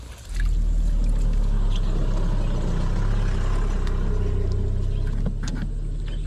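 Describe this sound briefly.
Water splashing and dripping as hands grope through shallow muddy water among weeds, with short sharp splashes, over a steady low motor drone.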